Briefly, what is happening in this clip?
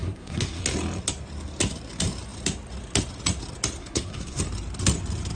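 Two Beyblade Burst spinning tops, Valtryek and Fafnir, whirring in a plastic stadium and clashing.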